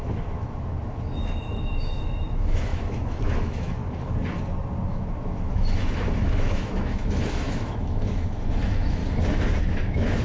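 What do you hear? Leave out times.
Interior of a MAN natural-gas city bus under way: steady low rumble of the engine and road, with rattling and knocking from the body and fittings.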